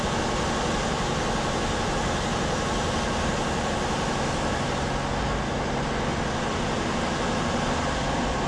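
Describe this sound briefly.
An MSRTC non-AC sleeper bus under way, heard from inside the driver's cabin: a steady engine hum under continuous road and cabin noise.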